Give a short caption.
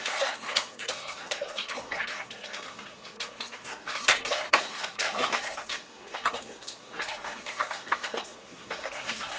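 Water splashing and sloshing in a sink as a cat paws at it, with scattered light knocks.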